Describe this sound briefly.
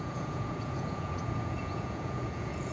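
Diesel-electric DE6400 freight locomotive approaching slowly, a low steady engine rumble at a distance, with birds chirping.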